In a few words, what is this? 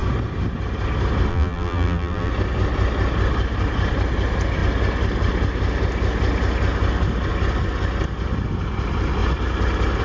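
truck engine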